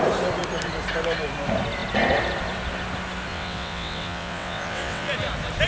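Voices calling out across a football pitch during play, with short shouts near the start and again about one and a half seconds in, over a steady low hum and open-air background noise.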